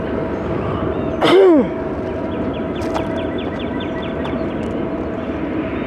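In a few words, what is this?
freight train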